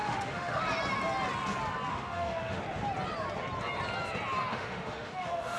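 Many voices shouting and cheering at once: a small football crowd and players celebrating a goal.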